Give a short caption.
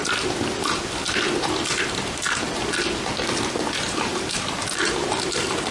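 Kai Ken dog chewing a Purina Dentalife dental chew stick: many irregular clicks and crunches of teeth on the chew.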